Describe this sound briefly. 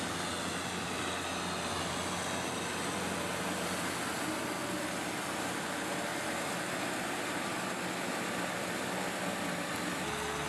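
Kubota M6040SU tractors' four-cylinder diesel engines running steadily under load while pulling cultivators through deep mud.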